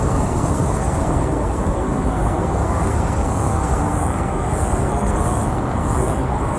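Insects chirping high and thin in a pulsing rhythm, about two pulses a second and clearer in the second half, over a steady low rumble.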